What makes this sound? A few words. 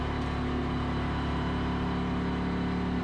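race car engine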